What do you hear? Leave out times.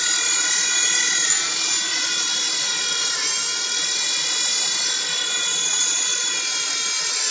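Mini 4-channel electric RC helicopter flying, its small electric motors and rotor blades making a high-pitched whine. The pitch rises and falls repeatedly as it hovers and moves.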